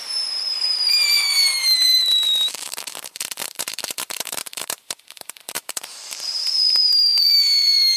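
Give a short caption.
Firework fountain whistling and crackling.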